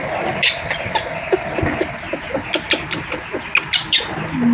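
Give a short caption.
Baby monkey giving short, sharp, high-pitched squeaks in scattered bursts.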